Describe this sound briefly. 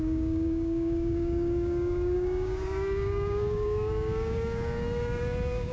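Sport bike engine at high revs, accelerating hard with two quick upshifts, holding near the top of the rev range down the straight.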